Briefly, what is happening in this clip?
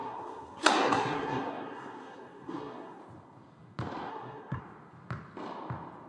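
Tennis balls struck by rackets and bouncing on the court, a string of sharp pops at irregular intervals, each ringing on with a hall-like echo. A few hits are much louder than the rest.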